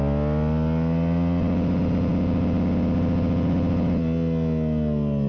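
Yamaha MT-07's parallel-twin engine revving hard in first gear through a loud exhaust: the pitch climbs, and about one and a half seconds in it stutters against the rev limiter for a couple of seconds before the revs fall away.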